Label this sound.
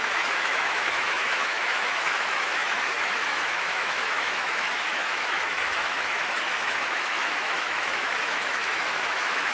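applause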